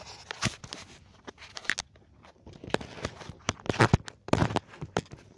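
Irregular rustling, scraping and tapping of clothing and gear moving right against the microphone: jacket fabric brushing the camera and small knocks as it is handled.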